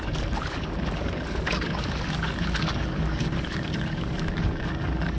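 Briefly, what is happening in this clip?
Water sloshing and splashing against the hull of a small fishing boat at sea, over a steady low rumble.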